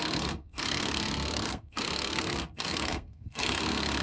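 Cordless impact wrench hammering on a bolt at the centre of a combine's drive pulley, in about five bursts with short pauses between them.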